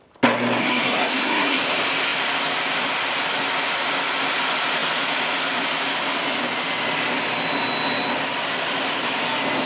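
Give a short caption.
Table saw ripping rough-sawn boards into narrow strips on a freshly replaced blade: a steady motor-and-cutting noise with a high whine that wavers in pitch, stepping suddenly louder and quieter.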